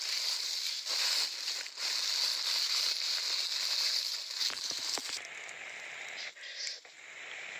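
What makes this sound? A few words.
dry leaves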